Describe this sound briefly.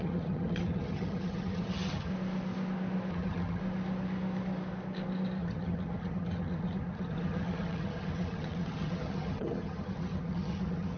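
A few short hisses of aerosol spray lubricant being sprayed onto a small boat's steering cables and rudder pivot, over a steady low hum.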